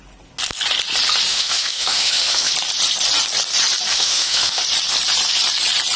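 Small flour-battered fish deep-frying in hot oil in a wok: a loud, dense sizzle full of crackles that starts abruptly about half a second in and then holds steady.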